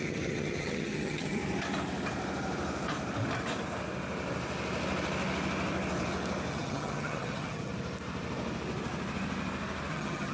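Diesel engine of a hydraulic excavator running steadily while it digs soil, with a few short sharp knocks about one to three seconds in.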